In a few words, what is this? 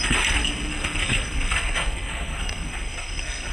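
train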